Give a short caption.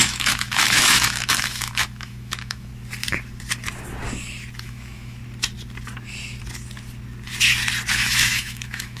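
Plastic parts bags and paper instruction booklets handled.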